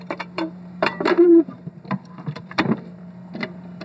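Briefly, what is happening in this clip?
Steel firebox door of a home-built wood gasification boiler being swung shut and latched.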